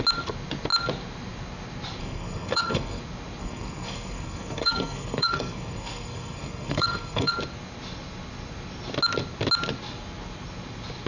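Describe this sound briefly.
Honeywell Vista 20P alarm keypad giving a short beep at each key press, twelve beeps in all. Most come in quick pairs, the two-digit entries for hour, minute, year, month and day, with one single beep for the AM/PM digit, and a last beep for the asterisk that leaves clock edit mode.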